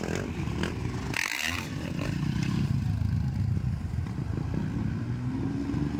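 Motocross dirt bike engine revving as it rides through mud, with a short break in the engine note about a second in, then pulling on with the pitch rising near the end.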